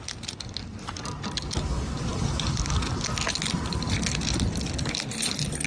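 Footsteps on brick paving strewn with dry leaves, with a steady run of small irregular clicks and rattles from things carried and jostled while walking.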